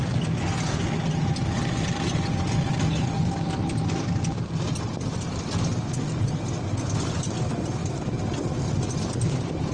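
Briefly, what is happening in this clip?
Engine and road noise of a moving vehicle heard from on board: a steady low rumble, with a faint thin whine that comes and goes.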